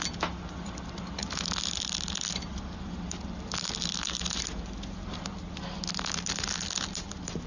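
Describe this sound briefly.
A thin blade slicing through black hook-and-loop (Velcro) fastener.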